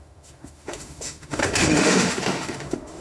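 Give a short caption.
A door being opened and closed.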